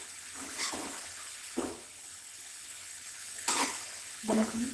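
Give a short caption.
Metal spatula stirring and scraping chopped radish and radish greens in a metal kadhai, about nine strokes at an uneven pace, over a faint steady sizzle.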